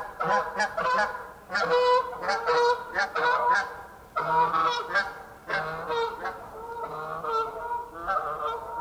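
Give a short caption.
Geese honking, one call after another in quick succession.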